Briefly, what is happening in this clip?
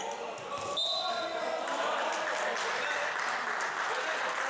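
Handball bouncing on a sports hall floor amid voices.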